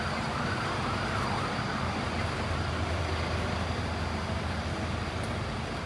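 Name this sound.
siren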